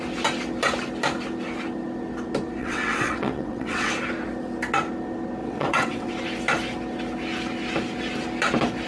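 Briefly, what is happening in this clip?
A utensil clinking and scraping against a small saucepan as a flour-thickened sauce is stirred, in irregular knocks, over a low steady hum.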